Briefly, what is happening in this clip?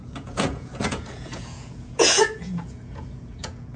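Scattered clicks, knocks and rattles of a screwdriver and corrugated plastic drain hoses being handled at a dishwasher's hose fitting.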